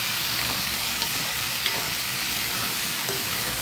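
Hot oil sizzling steadily in a frying pan as chopped tomatoes, soaked chana dal and onions are stirred through it with a spatula, with a few faint light scrapes of the spatula against the pan.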